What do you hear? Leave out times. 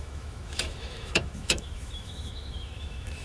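Aluminum trim pieces being handled and laid on an aluminum strip on a wooden worktable: a soft sliding scrape.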